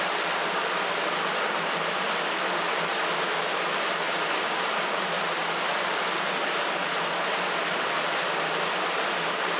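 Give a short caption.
Wastewater rushing steadily through a sewer.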